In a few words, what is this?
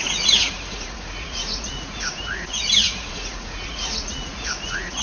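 birds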